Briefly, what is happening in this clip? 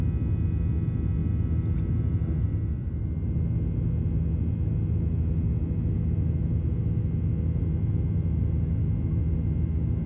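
Steady low rumble inside a Boeing 737-800's passenger cabin, with a few faint steady tones above it.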